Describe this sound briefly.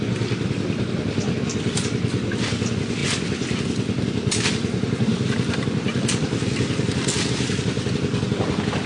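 Small boat engine running steadily, with scattered sharp clicks and scrapes over it.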